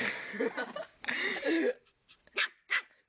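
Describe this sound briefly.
Dogs, an American Staffordshire mix and a Pekingese, barking in a scuffle.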